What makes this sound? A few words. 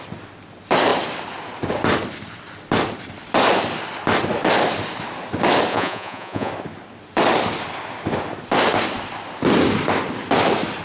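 firework cake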